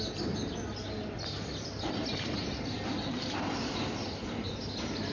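Birds chirping over steady outdoor background noise, with two brief louder noisy swells around the middle.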